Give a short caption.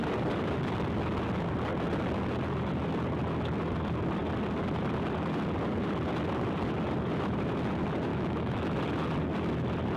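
Motorcycle engine running steadily under way, with a low steady hum and heavy wind rushing over the microphone.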